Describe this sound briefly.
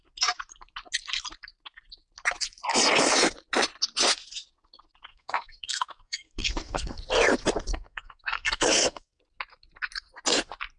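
Close-miked eating: chewing and slurping of noodles and soup, in irregular loud bursts with quieter stretches between.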